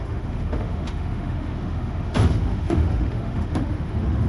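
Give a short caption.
Autocar automated side-loader garbage truck working a cart: the engine runs steadily under the hydraulic arm's wavering whine, with about eight sharp bangs spread out as the cart is shaken and emptied into the hopper.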